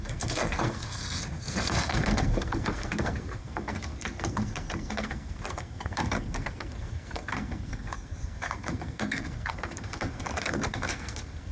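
A cat's claws scratching and catching on a sisal-rope scratching post as it climbs: an irregular run of scratchy clicks, busiest about one and a half to two and a half seconds in.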